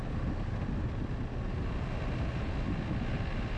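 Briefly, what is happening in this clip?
Steady engine and road noise from riding along a city street in light traffic.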